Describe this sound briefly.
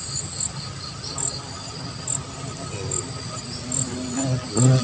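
Field insects chirring steadily in a high pitch with a fast pulsing beat, with a few faint knocks now and then.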